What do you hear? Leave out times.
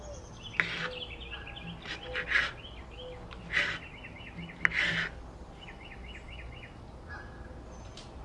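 A knife slicing through sausage and striking a wooden cutting board: about ten sharp cuts at irregular intervals, with birds chirping throughout.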